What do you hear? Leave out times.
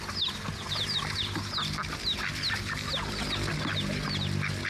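A flock of ducks feeding on unhusked rice grains from a hand and off the ground, with a fast, steady patter of short clicks from their bills and quacking.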